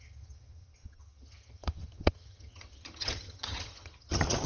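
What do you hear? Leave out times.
Scattered footsteps and crunches on a loose stony tunnel floor.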